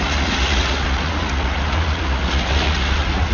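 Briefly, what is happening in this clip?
Strong wind buffeting the microphone with a steady low rumble, swelling a little with the gusts, over the hiss of wind and small waves washing on the shingle shore.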